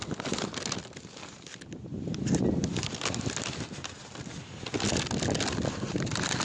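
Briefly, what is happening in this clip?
Rustling, crackling handling noise on a phone microphone as the phone is moved about and brushes against clothing, with wind on the microphone.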